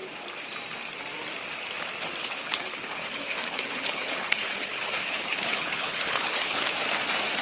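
Stroller wheels and footsteps crunching and rattling on a gravel path: a steady gritty rolling noise with scattered small clicks, growing slowly louder.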